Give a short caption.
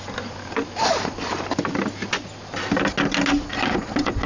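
Crickets or other insects chirp in a steady high drone. Over it come frequent knocks and clatter as wooden table tops, trays and camping gear are handled and set down.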